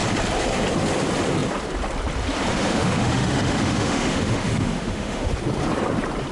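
Sea water washing against a rocky shore, with wind buffeting the microphone.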